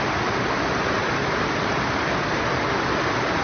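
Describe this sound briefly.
Steady rushing of a shallow stream running over stones.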